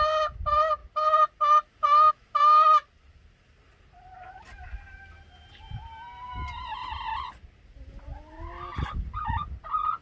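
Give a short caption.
Chickens calling and clucking.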